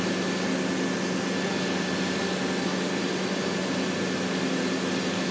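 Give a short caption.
Helicopter in cruise flight heard from inside the cabin: the steady drone of the turbine engine and main rotor, with a thin high whine.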